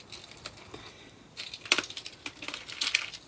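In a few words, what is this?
jewelry handling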